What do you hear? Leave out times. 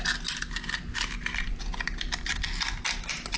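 An oyster shucker prying the top shells off oysters already steamed open in the oven: shell clicking and scraping against shell and metal, with a few louder knocks.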